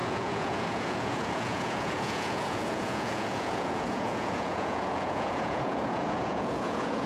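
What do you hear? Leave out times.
Subway train pulling out of the station, its traction motors whining upward in pitch as it accelerates over loud wheel and rail noise.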